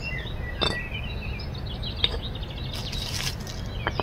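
Songbirds singing faintly, with a few sharp clicks of stones knocking together as a small stone cairn is stacked. The loudest click comes about a second in.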